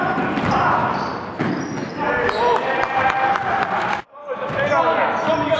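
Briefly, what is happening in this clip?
Live game sound in a gym: a basketball bouncing on the court floor and players' voices, echoing in the large hall.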